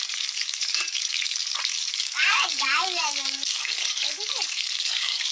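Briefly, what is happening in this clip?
Cumin seeds and dried red chillies sizzling in hot oil in a large kadai, with a metal spatula stirring through them.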